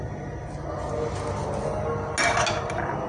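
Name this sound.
knife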